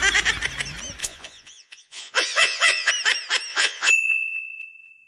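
Laughter in two bursts separated by a short pause, then a single bright ding that rings on and fades out over about a second and a half.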